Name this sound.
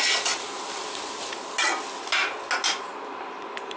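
stirring ladle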